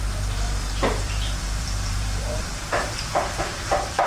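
Sauce bubbling and sizzling in a pan as ginger-garlic paste is stirred in, with several short strokes of a silicone spatula through it near the end. A low hum cuts off about halfway through.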